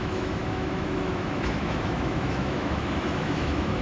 Anthipolochagou Tassopoulou, Ag. Paraskevi, Greece - ano plagia in the morning
recorded with zoom h4n